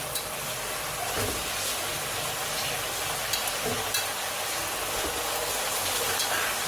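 Spiced masala gravy sizzling in a nonstick wok, a steady hiss broken by a few sharp pops. The sound cuts off suddenly near the end.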